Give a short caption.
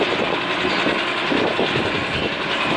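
The motor of a motorized canoe running steadily.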